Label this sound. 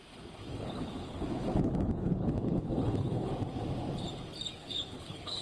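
thunder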